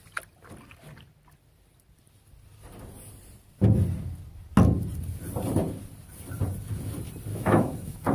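Canoe being paddled with a wooden paddle: quiet at first, then about halfway in two heavy thumps, followed by paddle strokes swishing through the water roughly once a second.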